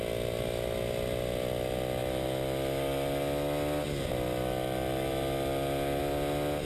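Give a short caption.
Kawasaki KLX250SF's single-cylinder four-stroke engine through a Muzzy aftermarket exhaust, pulling the bike along at road speed. The pitch climbs slowly in each gear and drops at several gear changes.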